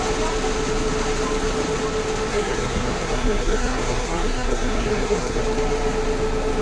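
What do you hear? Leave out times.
Cabin noise inside a moving road vehicle.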